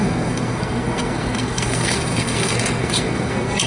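Hands handling parts inside the magnet assembly: scattered light clicks and rustles over a steady low background hum.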